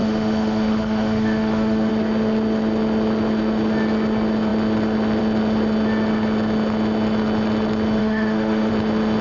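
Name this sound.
RC airplane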